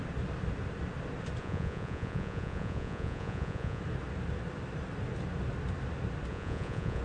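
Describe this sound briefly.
Steady low rumble of a moving passenger train heard from inside an Amfleet I coach: wheels running on the rails, with no clear breaks or rhythm.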